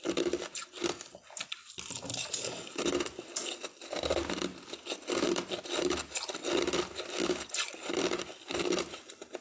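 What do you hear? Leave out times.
Frosty ice being bitten and crunched.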